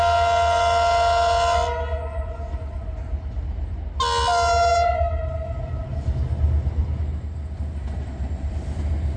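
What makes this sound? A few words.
train horn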